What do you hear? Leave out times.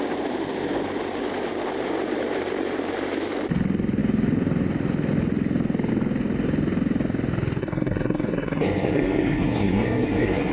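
CH-53 heavy-lift helicopter's rotor and turboshaft engines running loud and steady, hovering with an underslung cargo load and turning on the ground. The sound shifts abruptly several times as the shots change.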